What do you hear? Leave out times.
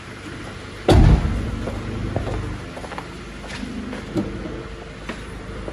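Doors of a 1998 Honda StepWgn minivan being shut.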